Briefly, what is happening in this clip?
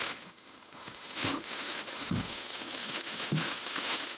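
Crinkling, rustling plastic wrapping on firework packs as they are handled and lifted out of a cardboard box. It comes in three stretches of handling with short pauses between.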